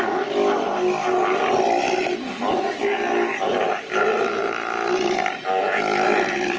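Sea lions calling with low, rasping, pitched calls that sound like farts, one after another almost without a break.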